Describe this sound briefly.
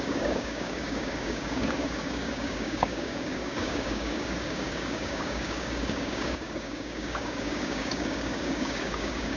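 Shallow mountain stream running steadily over rocks, with now and then a small splash as hands rinse roots and greens in the water.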